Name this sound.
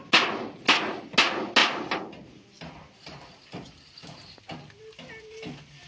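hammer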